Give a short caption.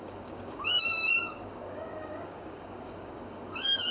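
A young kitten meowing loudly.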